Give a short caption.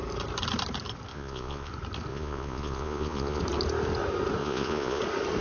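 Motor scooter riding along a rough dirt road: the engine's steady drone mixed with low wind and tyre rumble.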